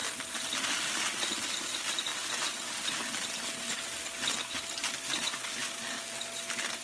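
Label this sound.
vacuum cleaner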